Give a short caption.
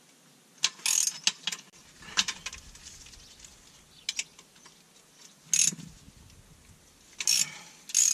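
Hand socket ratchet clicking in short, irregular bursts as 14 mm transmission mount bolts are worked loose.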